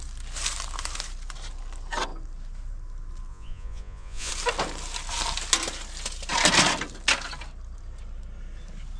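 Footsteps crunching and rustling through dry undergrowth in an irregular rhythm, the loudest about six and a half seconds in, with a couple of sharp clicks.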